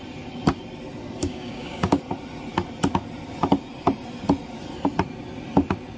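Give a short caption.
Steel meat cleaver chopping mutton on a wooden log chopping block.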